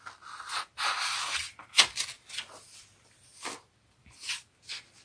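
A page of a hardcover picture book being turned: a soft paper rustle lasting about a second, then a sharp tap and a few fainter ticks as the page is laid flat and smoothed down.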